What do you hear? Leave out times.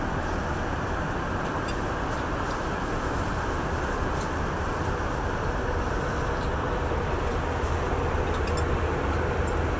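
Steady cabin noise of an airliner in flight, the even drone of the jet engines and rushing air, with a few faint clicks.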